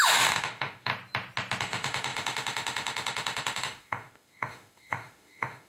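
Small speakers driven by a car audio power amplifier play a test tone from a phone tone generator. The tone glides up and drops sharply, then breaks into a fast, even train of clicks, about ten a second. About two-thirds of the way in the clicks slow to about two a second: the test frequency has been taken down to a few hertz, so each cycle is heard as a click.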